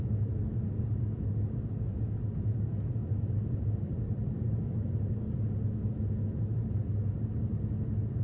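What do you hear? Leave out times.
Airbus A350-900 cabin noise on approach: a steady low rumble of airflow and Rolls-Royce Trent XWB engine drone, with a low hum running through it.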